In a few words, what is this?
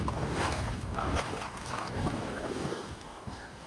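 wind and water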